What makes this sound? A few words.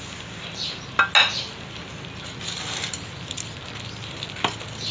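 spatula and wok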